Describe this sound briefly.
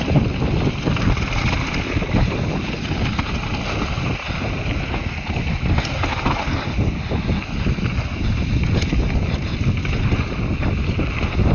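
Wind buffeting the camera microphone over the steady rumble and rattle of a mountain bike riding a downhill trail.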